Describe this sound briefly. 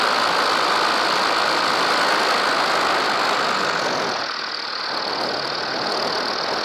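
Small aircraft engine running steadily, heard from on board.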